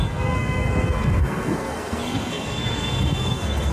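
City street traffic noise, steady and low, with a few thin steady high tones over it: one set in the first second and a half and a higher set in the second half.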